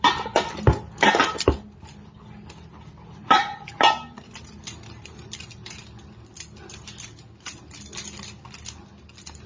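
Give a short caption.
Irregular clicking and clinking as hands roll dough into a log in a stainless steel bowl: bangles knocking together and against the bowl.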